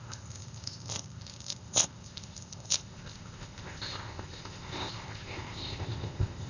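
Cast net being handled on dry ground while small fish are picked out of it: light rustling and crackling, with a few sharp clicks in the first three seconds, over a steady low rumble.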